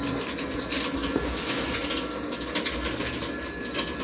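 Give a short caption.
Budget Daiso robot vacuum running: a steady faint whirr of its small motor and brushes, with scattered light ticks.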